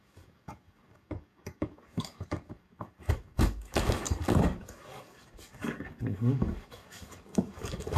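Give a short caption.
Utility knife slitting packing tape on a cardboard box, with scraping, tape tearing and cardboard flaps being pulled open. It comes in irregular bursts with short pauses.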